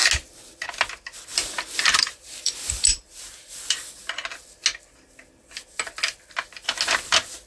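Steel parts of a Romanian Draco AK-47 pistol being handled and fitted into the receiver during reassembly: scattered metallic clicks and scrapes, with one sharp click about three seconds in and a short lull a little past the middle.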